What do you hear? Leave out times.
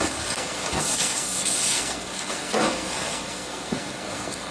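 Scattered knocks and clunks of a clear plastic tub and utensils being handled on a stainless steel worktop.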